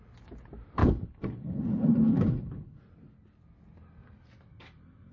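Vauxhall Combo van doors being worked. There is a loud door thud about half a second in, then the sliding side door runs along its track for about a second and a half.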